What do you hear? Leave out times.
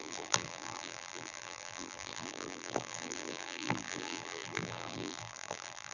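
Wooden spoon stirring and tossing spaghetti in a creamy sauce in a pan.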